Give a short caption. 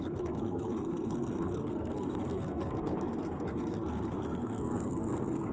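Steady jet engine and airflow noise of a jet airliner climbing after takeoff, heard from inside the passenger cabin.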